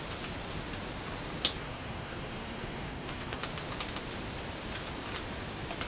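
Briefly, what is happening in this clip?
Stiff paper creasing and crinkling in the hands as a cut pop-up card is folded into shape: faint scattered sharp clicks.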